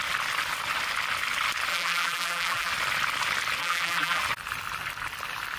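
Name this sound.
frying food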